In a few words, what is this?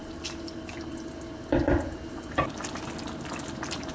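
pouring water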